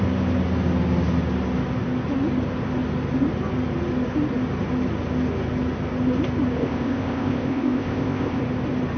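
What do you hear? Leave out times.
Scania K310UD double-decker bus with loud air-conditioning blowing and humming steadily. Under it, the Scania DC9 five-cylinder diesel drones low.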